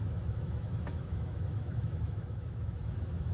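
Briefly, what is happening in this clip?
Steady low hum of background machinery.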